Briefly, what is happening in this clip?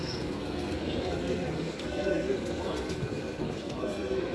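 Domestic pigeons cooing in a crowded loft over a steady low background hum.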